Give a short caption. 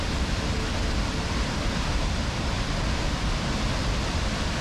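Steady rushing of a large waterfall, the Falls of Kirkaig, with water pouring down into a rocky gorge.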